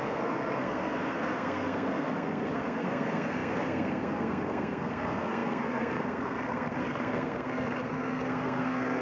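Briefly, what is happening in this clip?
Boeing Stearman biplane's radial engine running steadily at taxiing power, a low even hum.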